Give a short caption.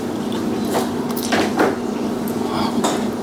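Eating utensils clinking and scraping against bowls and dishes during a meal: a string of separate light clinks, over a steady low hum.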